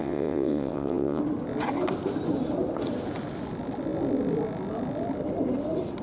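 Domestic pigeons cooing continuously in a low murmur, with a few sharp clicks about one and a half and two and a half seconds in.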